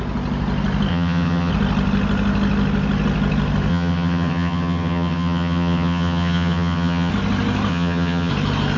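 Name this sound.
car engine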